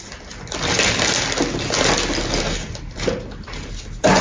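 Packaging rustling and crinkling as small detector accessories are handled, with a sharp knock near the end.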